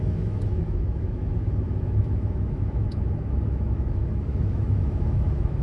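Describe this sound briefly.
VW California camper van's engine and tyre rumble heard from inside the cab while climbing a winding mountain road, with the engine note rising and falling through the bends.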